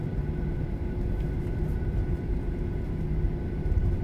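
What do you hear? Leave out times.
Airliner cabin noise while taxiing: a steady low rumble with a steady engine whine of several held tones from the plane's engines at low power.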